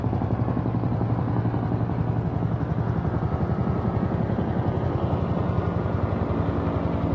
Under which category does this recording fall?
Sound effects > Vehicles